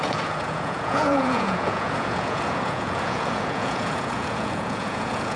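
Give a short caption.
Skateboard on rough asphalt.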